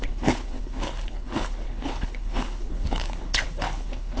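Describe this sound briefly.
Close-miked crunching and chewing of oranda, a Korean snack of puffed grains stuck together with a hard syrup glaze, as mouthfuls are bitten and chewed. Dense crisp crackling runs throughout.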